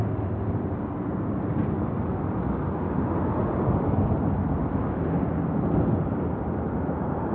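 Steady rumble of road traffic passing, a continuous even noise with no distinct events.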